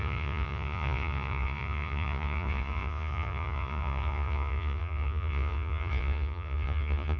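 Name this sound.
kart engine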